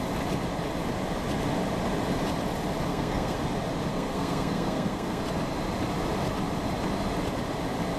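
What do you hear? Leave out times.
Blizzard wind blowing hard, a steady, even rushing noise with no gusting breaks.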